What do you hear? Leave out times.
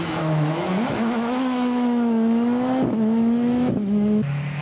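Rally car engines at full throttle, revving up and dropping back through gear changes, with a faint tire squeal. Several cars are heard one after another, so the engine note changes abruptly a few times.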